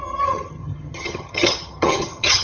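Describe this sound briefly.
A domestic cat gives a short meow.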